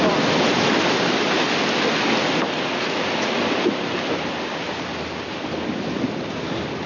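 Rush of wind on the microphone and churning water from the wake of a center-console boat running at speed behind its outboard, easing off a little about two and a half seconds in.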